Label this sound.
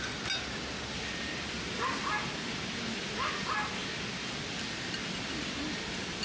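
chopsticks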